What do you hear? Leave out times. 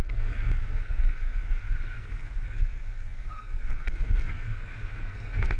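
Wind buffeting and rumbling on an action camera's microphone during a fast ride over rough ground, with scattered knocks and rattles from the bumps.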